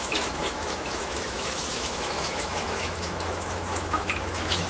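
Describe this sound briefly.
A fine shower of water from a watering rose falling steadily onto a bonsai's sand-topped soil and splashing into the tray beneath, washing the excess top-dressing sand away.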